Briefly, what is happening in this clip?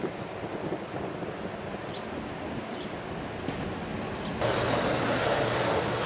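City street ambience with a faint steady hum.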